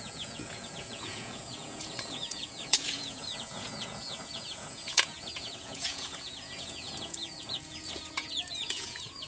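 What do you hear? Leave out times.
Many small birds, likely chicks, peeping in quick falling chirps throughout. Sharp clinks of a metal ladle against the wok and aluminium pot come now and then.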